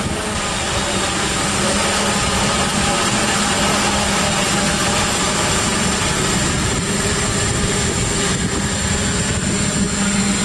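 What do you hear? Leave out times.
FLYPRO X600 hexacopter's six electric motors and propellers buzzing in flight, over a steady lower hum. Several tones waver up and down together as the motor speeds adjust.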